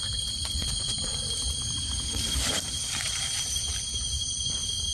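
Steady high-pitched drone of insects, with scattered light clicks and rustles.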